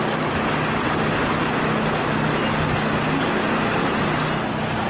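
Floodwater running across a paved street, a steady rushing hiss, with a steady low hum underneath.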